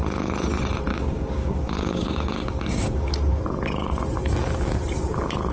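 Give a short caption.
Domestic cat purring steadily close up.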